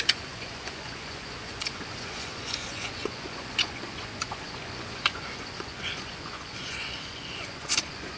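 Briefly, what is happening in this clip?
Close-up eating sounds.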